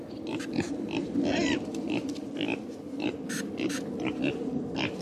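Farm animals making short, irregular noises in quick succession over a steady low murmur.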